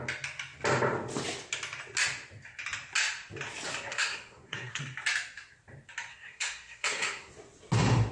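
Hand caulking gun squeezing construction adhesive onto a wooden 2x4, its trigger ratcheting in sharp clicks about once a second. A heavier thump comes near the end.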